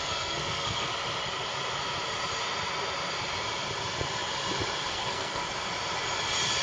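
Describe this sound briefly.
Helicopter turbine engine running steadily on the ground.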